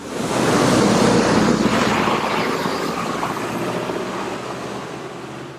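A road vehicle going by: a rush of engine and tyre noise that swells in within the first second, then slowly fades.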